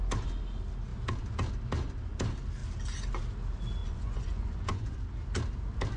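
Meat cleaver chopping meat on a chopping board: about nine sharp chops at an uneven pace, over a low rumble of street traffic.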